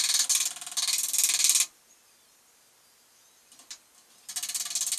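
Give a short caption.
Rapid light hammer taps against a dolly on the steel sheet metal around a Triumph TR250's headlight opening, working a sucked-in curve back out flat.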